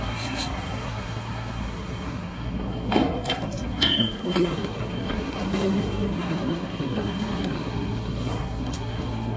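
Rollback tow truck's engine running steadily, with a few sharp knocks and a brief high tone about three and a half seconds in.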